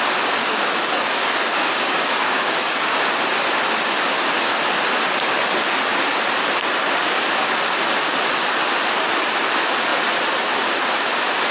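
Heavy rain pouring down in a steady, even hiss. Two brief sharp ticks cut through it about halfway through.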